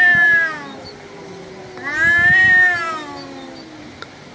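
Cat yowling in an aggressive standoff with another cat: a long drawn-out yowl that rises and falls at the start, a lower held growling moan, then a second long yowl about two seconds in.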